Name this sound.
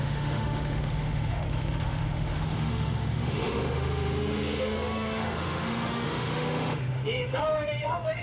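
race car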